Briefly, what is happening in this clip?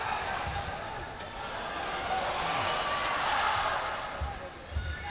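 A badminton doubles rally heard through broadcast sound: a string of sharp racket hits on the shuttlecock over arena crowd noise.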